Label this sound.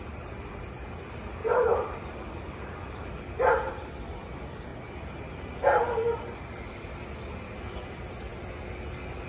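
dog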